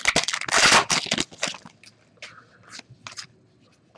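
Plastic-foil wrapper of a trading card pack being torn open and crumpled by hand: a dense crackling for about a second and a half, then a few lighter crinkles.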